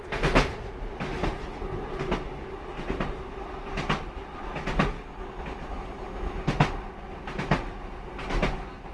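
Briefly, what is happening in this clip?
Inside a Class 156 Sprinter diesel multiple unit running along the line.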